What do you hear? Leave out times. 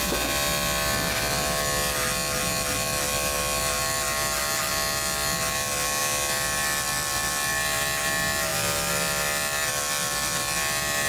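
Electric dog grooming clippers running with a steady buzz as they trim the fur on a dog's front leg and paw.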